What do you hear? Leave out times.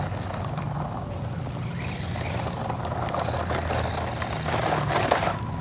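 Haiboxing 18859E 1/18 scale RC monster truck with its 390 brushed electric motor running as it is driven over grass and gravel, its tyres kicking up grit.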